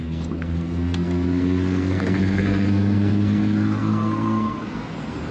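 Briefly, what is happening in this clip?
Scania V8 truck with open, straight-through exhaust pipes pulling away under load. Its deep exhaust note rises gradually in pitch.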